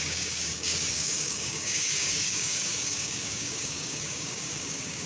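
Passenger train coaches rolling past close by on the adjacent track: a steady hissing rush of wheels on rail. It grows louder in steps about one and two seconds in.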